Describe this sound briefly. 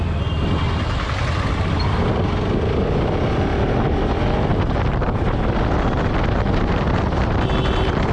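Motorcycle ride heard from the rider's camera: steady rush of wind over the microphone mixed with the engine running at cruising speed.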